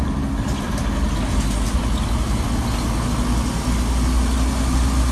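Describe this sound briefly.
Scania N230UB OmniCity bus's five-cylinder diesel engine heard from inside the passenger saloon, with a heavy low drone under road noise.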